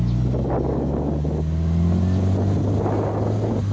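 Subaru Impreza WRX STi's turbocharged boxer four heard at the exhaust tailpipe while parked: the engine is revved gently, the pitch climbing over about two seconds and then easing back down.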